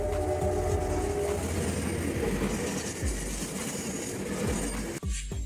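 Double-decker commuter train cars rushing past close by, with steady wheel-on-rail noise and a few low clacks over the rail joints in the second half. Some held tones sound in the first second and a half. The train noise cuts off abruptly near the end.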